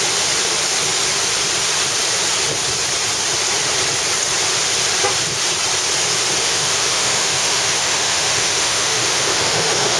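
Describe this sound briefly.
Heavy wind-driven rain in a violent windstorm.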